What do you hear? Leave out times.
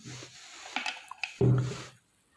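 Handling noise from a metal spin-on fuel filter canister on a tabletop.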